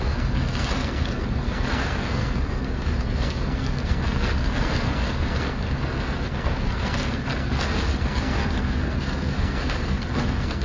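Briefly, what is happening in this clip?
Rain pattering steadily on the roof and windscreen of a Chevrolet Spark, heard from inside the cabin, over a constant low rumble of the car on the road.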